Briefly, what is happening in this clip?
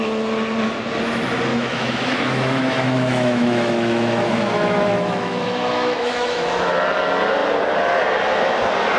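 Several GT race cars passing at racing speed one after another, their engine notes rising and falling through gear changes, with more than one engine often heard at once.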